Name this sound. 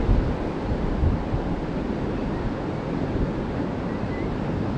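river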